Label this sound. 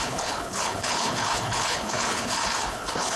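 clicks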